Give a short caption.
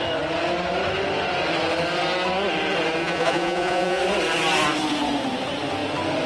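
Several racing motorcycle engines accelerating hard down a street, their pitch climbing and dropping back with each gear change.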